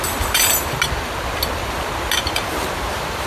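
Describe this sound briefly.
A few short clicks and clacks of tent poles being handled and knocked together, over a steady hiss.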